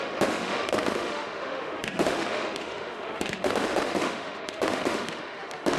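Fireworks display: many sharp bangs of bursting shells at irregular intervals, several coming in quick clusters, over a steady crackling hiss.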